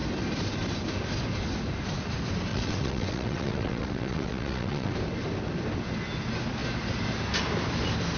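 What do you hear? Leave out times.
BNSF double-stack container well cars rolling past.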